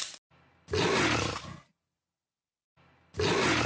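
A big cat roaring twice, each roar about a second long with a pause between. This is the growl used as the Jaguar car brand's sound logo. A short sharp swish comes at the very start.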